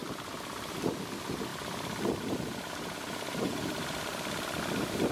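Kubota RT140 walking tractor's single-cylinder diesel running under load as its cage wheels churn through a flooded, muddy paddy, with repeated surges of splashing water and mud.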